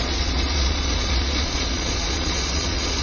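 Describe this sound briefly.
MIG welding arc on steel plate.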